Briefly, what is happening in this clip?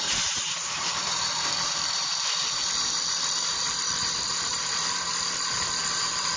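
Automatic wood-turning lathe cutting a spinning wood blank to shape, a steady loud hiss of wood being shaved over a high whine from the machine.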